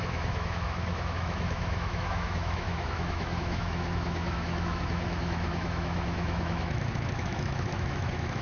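Heavy diesel engines of an asphalt paver and a lowboy truck running steadily at low revs. The sound cuts in suddenly at the start, and a higher hiss joins it about three-quarters of the way through.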